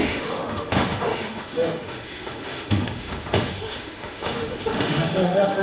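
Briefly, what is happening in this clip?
Boxing gloves landing punches in a series of sharp smacks and thuds, with people's voices in between.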